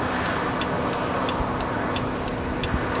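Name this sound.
hazard flasher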